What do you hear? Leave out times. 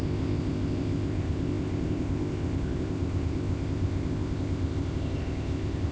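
Steady, loud drone of a small propeller plane's engine and propeller, heard inside the passenger cabin in flight.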